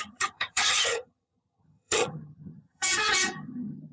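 Several short bursts of hiss, then a vehicle horn honks once for about half a second, about three seconds in.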